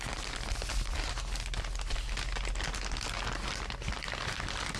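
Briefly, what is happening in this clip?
Paper bags being crinkled and crumpled by hand: a dense, irregular, continuous crackling.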